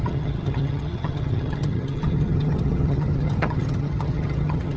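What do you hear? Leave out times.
Heavy rain and hailstones hitting a car's roof and glass, heard from inside the cabin: a steady low rumble with scattered sharp ticks of stones striking.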